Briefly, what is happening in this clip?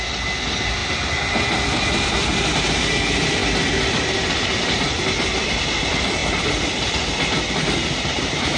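JR Freight container train passing, its wheels clattering over the rail joints.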